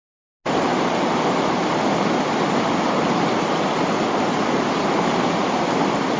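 Steady hiss of static-like noise, spread evenly from low to very high pitches with no tone or rhythm. It starts abruptly under half a second in and cuts off sharply at the end.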